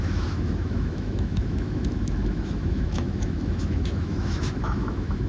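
Small plastic toy chair handled in the fingers and set down on a plastic dollhouse board: light, scattered clicks and taps of hard plastic, over a steady low background noise.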